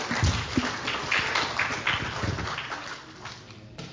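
Congregation applauding: a patter of many hands clapping that thins out and dies away toward the end, with a couple of low thumps mixed in.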